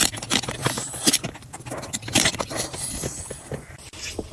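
Flush cutters snipping through thin plastic ribs: four sharp snaps in the first two and a half seconds, then a few fainter clicks.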